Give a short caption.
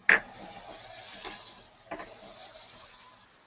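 Three sharp knocks.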